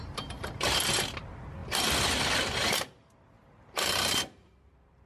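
Ratchet wrench clicking in short runs with pauses between them. A lug nut and washer are being run down to pull a new wheel stud into the axle flange.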